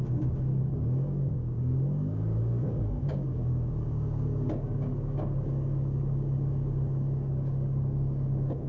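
Audi RS 3 LMS TCR race car's turbocharged 2.0-litre four-cylinder idling in neutral, heard from inside the cockpit. The idle wavers briefly about one and a half seconds in, then holds steady, with a few sharp clicks along the way.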